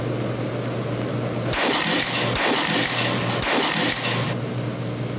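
Three sharp shotgun reports from Remington 1100 autoloading shotguns at a trap range, about a second apart, between roughly two and four seconds in. They sound muffled, over the steady hum and hiss of an old film soundtrack.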